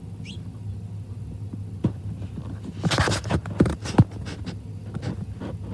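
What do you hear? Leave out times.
A small bird pecking in a window feeder.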